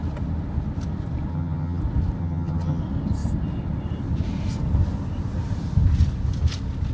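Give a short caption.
Steady low rumble of a car driving, heard from inside the cabin, with three brief knocks spread through it.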